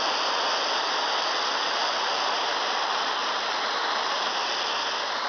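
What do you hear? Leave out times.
A jet of water spraying steadily against a stone wall and splashing off it, a constant loud hiss. The wall has a water-repellent treatment, so the water runs off the stone instead of soaking in.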